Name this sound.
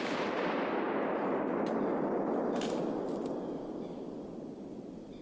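gunshot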